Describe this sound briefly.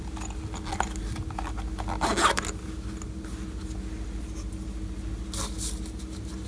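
Scratchy rustling and scraping as a small shell-shaped plastic case is handled and opened and loose sequins are tipped out into a hand. The sounds come in two spells.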